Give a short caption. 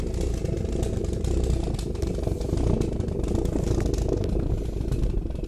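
Jam jar jet.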